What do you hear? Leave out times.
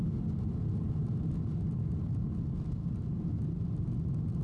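Boeing 747-400 heard from the economy cabin beside the wing during its takeoff run and lift-off: four General Electric CF6-80C2 turbofans at takeoff thrust, a loud, steady low roar.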